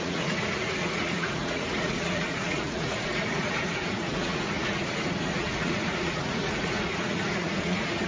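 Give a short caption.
Small screw-type concrete pump for secondary-structure column pouring running steadily: a constant hum under an even noise as wet concrete is fed into its hopper.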